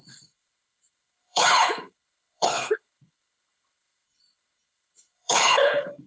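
A woman coughing: three short coughs, the first two about a second apart and the last near the end.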